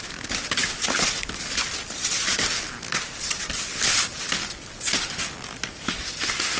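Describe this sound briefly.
Irregular crunching and crackling of someone moving about in snow, with rustling, picked up by a trail camera's microphone.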